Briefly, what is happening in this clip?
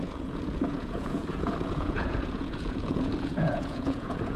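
A Votec 29er mountain bike ridden down a dirt trail: a steady rush of wind and tyre noise with many small knocks and rattles from the bike over rough ground.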